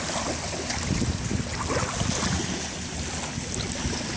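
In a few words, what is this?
sea waves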